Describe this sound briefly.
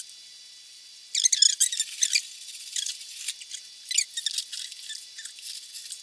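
Cotton pad wet with white spirit rubbed over the inside metal walls of a microwave oven, degreasing them: runs of short squeaky, scratchy wiping strokes with brief pauses between.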